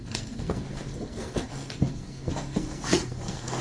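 Cardboard shipping box being opened by hand: the flaps are pulled apart and the cardboard handled, giving scattered taps and scrapes, the loudest a little after three seconds in.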